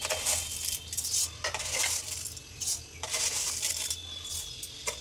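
A steel spoon clinking against metal as spoonfuls of sugar are tipped into water in a pan: a handful of sharp clinks spread about a second apart, over a steady low hum.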